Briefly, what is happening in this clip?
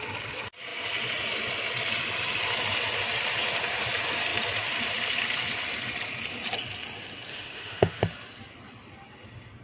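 Chicken pieces frying in oil in a steel pot, a steady sizzle.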